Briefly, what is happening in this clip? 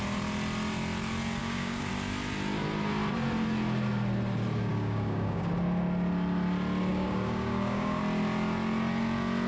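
Plymouth Duster race car's engine at racing speed, heard from inside the cockpit. It climbs in pitch as the car accelerates down each straight and drops off as the driver lifts into the turns, several times over.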